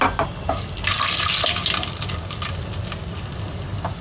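Whole spices (bay leaf, green cardamom pods, cinnamon) sizzling in hot oil in a pot, with scattered crackles and pops; the hiss swells about a second in and then eases off.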